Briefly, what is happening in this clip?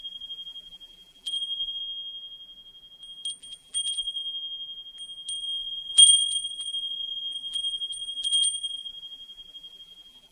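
Brass suzumushi furin, a Japanese wind chime, ringing.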